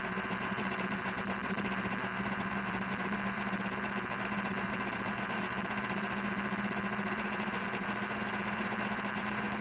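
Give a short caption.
Scooter engine running at a steady pitch while riding, with a constant hiss over it.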